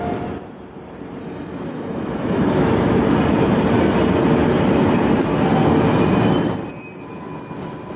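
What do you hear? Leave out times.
Japanese diesel railcar train pulling in along a station platform, its running noise continuous.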